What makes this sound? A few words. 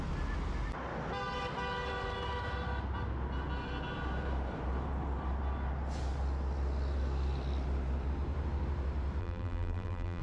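truck traffic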